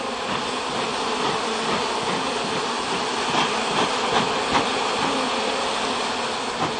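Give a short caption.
Honeybee colony buzzing steadily over an open hive of exposed comb.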